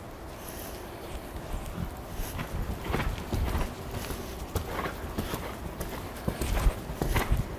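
Hoofbeats of a horse cantering on sand arena footing, faint at first and growing louder over the last few seconds.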